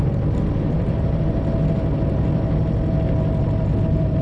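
Detroit Diesel 12.7-litre engine of a Freightliner Classic XL semi truck running steadily on the road, heard from inside the cab as an even, low drone.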